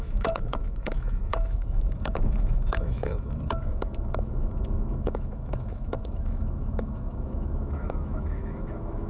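Car interior driving noise: a steady low rumble of engine and tyres, with frequent sharp knocks and rattles from the car jolting over a rough, patched road surface, densest in the first few seconds and thinning out after.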